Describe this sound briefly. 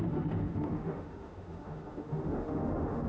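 Thunder.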